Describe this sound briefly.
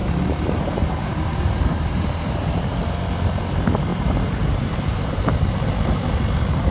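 Small vehicle engine running steadily close by, over the constant noise of street traffic and wind.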